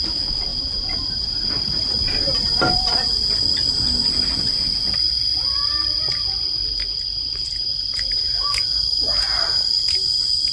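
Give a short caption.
Crickets trilling steadily and without a break, a high, even insect drone.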